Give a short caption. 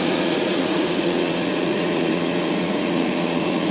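Pressure washer running and spraying water into an air-conditioner evaporator coil, rinsing out the coil cleaner: a loud, steady hiss of spray over a steady hum. It switches on abruptly and runs without letting up.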